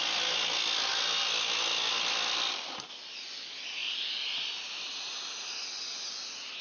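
Cordless jigsaw cutting thin sheet metal with its pendulum action set to three, the wrong setting for metal, which makes the saw tend to jump along the sheet. The cut stops about two and a half seconds in, and a dust extractor keeps running more quietly until the sound cuts off just before the end.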